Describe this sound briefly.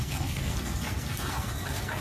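Water swirling down a drain outlet in a whirlpool under a domed, perforated metal strainer: a steady gushing flow.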